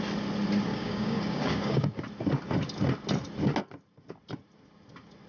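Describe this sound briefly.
Steady running and road noise of a car heard from under its front suspension.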